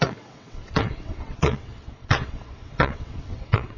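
A basketball dribbled on a concrete patio: six bounces at a steady pace, about one every 0.7 seconds.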